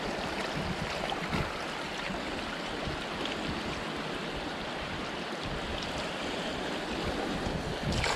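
Small waves washing against rocks at the shoreline, with wind buffeting the microphone as a steady rumble.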